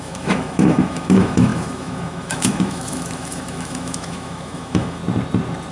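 Nikon D4 DSLR with its lens being handled and set on a desk: a handful of sharp knocks and clicks, the loudest two about a second in and half a second apart, then lighter taps later on.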